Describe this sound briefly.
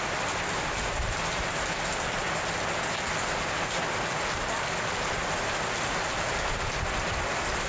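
Heavy tropical rain pouring down steadily, splashing on wet paving and puddles, with water streaming off a roof edge.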